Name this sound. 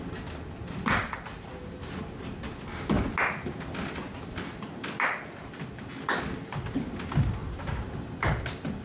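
clicks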